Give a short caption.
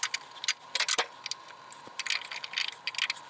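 Irregular light metallic clicks and rattles of a screwdriver and a wiring connector being handled against a front-loading washer's front panel.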